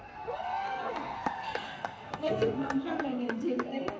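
Concert audience clapping, with single sharp claps close by rather than a dense roar of applause. A voice calls out with a pitch that rises and falls about half a second in, and people talk nearby in the second half.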